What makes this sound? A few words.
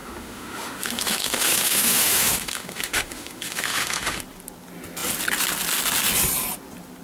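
plastic packaging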